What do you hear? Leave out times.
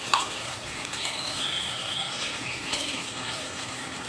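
Thick coconut-milk and chili rendang gravy simmering and sizzling in a wok, with a steady bubbling hiss and frequent short pops.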